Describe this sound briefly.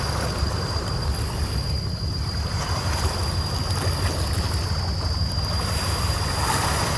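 Small sea waves washing against a rocky seawall.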